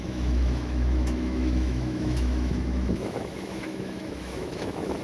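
A boat's engine running steadily, with wind buffeting the microphone for the first three seconds, then dropping away.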